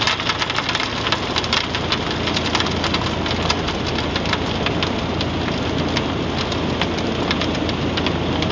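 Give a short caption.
Crystal potash grains flowing and pattering over the steel of a vibrating-floor silo reclaimer, a continuous rain-like hiss over a steady low hum.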